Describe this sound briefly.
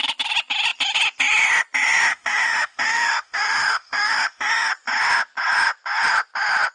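White-breasted waterhen calling.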